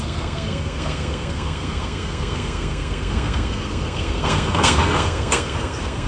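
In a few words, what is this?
bus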